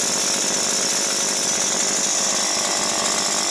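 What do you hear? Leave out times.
Trojan Major 75cc single-cylinder two-stroke engine running loud and steady on its first run after a full rebuild.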